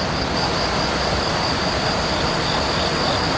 Jimuling St., Gongliao Dist., 新北市 - Stream and Insects sounds
Stream sound, Insects sounds
Zoom H2n MS+XY